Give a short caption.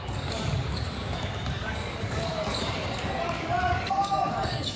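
Live court sound of youth basketball games in large gyms: a basketball bouncing on the floor amid indistinct voices of players and spectators.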